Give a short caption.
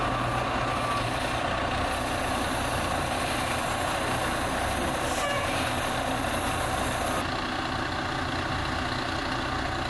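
Heavy truck engine idling steadily.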